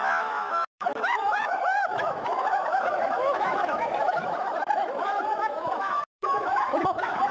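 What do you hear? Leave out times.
A group of people laughing and chattering over one another.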